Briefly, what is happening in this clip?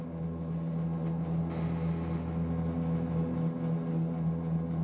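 Loud, steady machine noise: a low, unchanging drone with several overtones that holds its pitch throughout, with a few brief knocks heard over it.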